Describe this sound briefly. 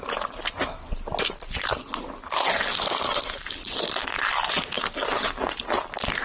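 Biting into and chewing a torched marshmallow on a stick, its browned, caramelised crust crackling in many small crisp clicks.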